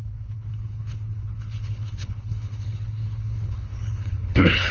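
A man's short, forceful grunt of effort about four seconds in, over a steady low hum, as he strains with a strap wrench to break a stuck spin-on fuel water separator filter loose.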